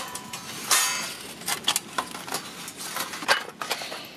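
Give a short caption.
Metal plates and rods of a compact en.solo fire pit being handled and fitted together with gloved hands.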